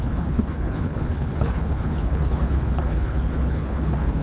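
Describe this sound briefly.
Steady low engine rumble, its pitch shifting now and then, with scattered light clicks and knocks over it.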